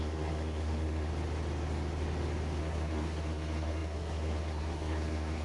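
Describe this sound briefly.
Large band sawmill running with a steady, low hum and a hiss of noise as its band blade saws lengthwise through a big log.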